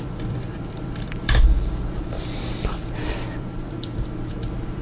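Flat screwdriver twisting and prying in the seam of a snapped-together plastic car-charger plug housing: light scraping and small plastic clicks, with one sharp click about one and a half seconds in.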